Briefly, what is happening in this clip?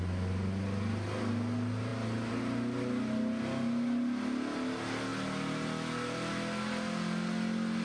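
Air-cooled VW Beetle flat-four engine doing a pull on a chassis dyno.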